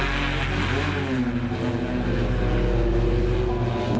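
Opener BlackFly's eight electric propellers running as the craft lifts off, a steady multi-tone whirring hum with a brief shift in pitch about a second in.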